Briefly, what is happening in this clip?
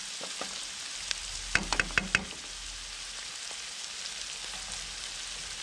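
Chopped onions sizzling steadily as they fry in hot oil in a frying pan, still pale and not yet browning.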